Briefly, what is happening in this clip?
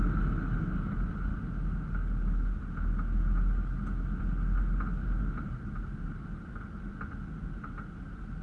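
Toyota Land Cruiser FZJ80, with its 4.5-litre straight-six, driving slowly along a rough dirt trail.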